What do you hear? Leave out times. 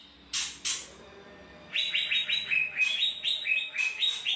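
Songbird giving harsh, rapid rattling 'kretekan' calls, the agitated calls used to provoke other songbirds: short high bursts of fast strokes, one after another with brief gaps.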